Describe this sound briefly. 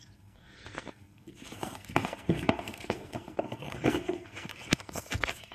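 Close handling noise.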